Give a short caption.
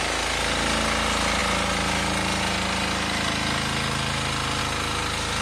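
Engine of a ride-on four-wheel mini power weeder running steadily under load while its rotary tines till loose soil.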